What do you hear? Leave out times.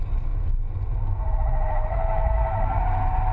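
Corvette Z06's V8 running hard, a constant low rumble heard from inside the cabin, while the tyres squeal as the car drifts.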